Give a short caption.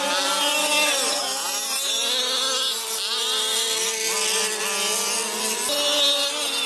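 Several 1/5-scale petrol RC buggies' small two-stroke engines buzzing together, each revving up and down as the cars race around the track.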